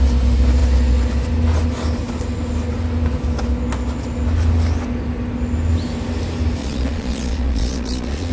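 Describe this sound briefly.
SIP Hydroptic No. 6 jig borer running a six-cartridge face-milling head at about 310 RPM, one insert set low like a fly cutter, taking a light skim cut across the top plate of a welded stand.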